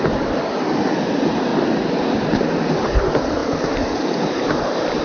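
Steady rush of river water pouring over rock ledges in a small rapid, with one low bump about three seconds in.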